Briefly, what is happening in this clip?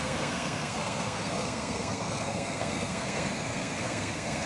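Pumped water gushing out of large outlet pipes and crashing into a stream, a steady churning rush of foaming water.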